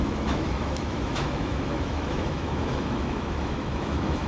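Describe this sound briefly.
Freight wagons loaded with concrete sleepers rolling past at close range: a steady rumble of wheels on the rails, with a few scattered clicks.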